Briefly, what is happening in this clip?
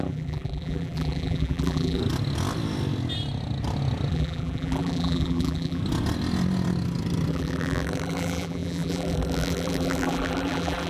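Motorcycle engine running under way.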